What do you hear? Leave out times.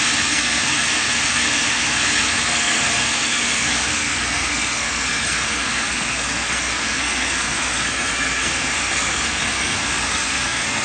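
Large vertical band saw at a sawmill running and ripping a thick timber slab as it is pushed through the blade, a steady noise without breaks.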